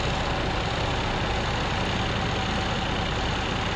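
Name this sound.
diesel engine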